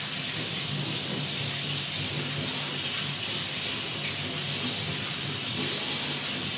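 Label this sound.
water tap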